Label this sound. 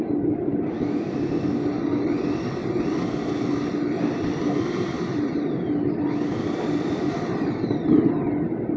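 electric drill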